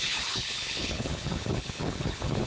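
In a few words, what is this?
air blow gun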